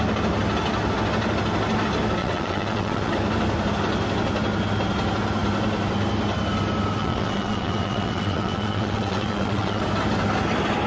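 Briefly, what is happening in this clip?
The six-cylinder Cat diesel engine of a Cat D7G crawler dozer running steadily, heard up close from on the machine during a test run.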